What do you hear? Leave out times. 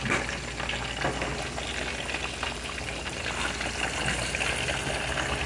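Battered chicken thighs deep-frying in a pot of hot oil: a steady bubbling sizzle.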